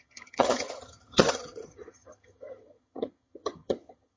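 Knocks, scrapes and clatter as a mechanic gets down on a rolling creeper and works at a car's body-kit side skirt with an 8 mm nut driver. There are two loud knocks, about half a second and one and a half seconds in, then scattered sharp clicks near the end.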